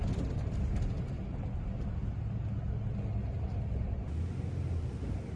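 Steady low rumble of road and engine noise heard from inside a moving vehicle travelling at highway speed.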